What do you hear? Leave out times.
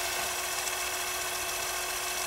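Cassette deck running a tape: a quiet, steady tape hiss with a faint even motor whir, unchanging throughout.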